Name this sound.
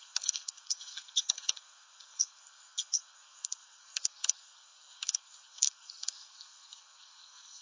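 birds pecking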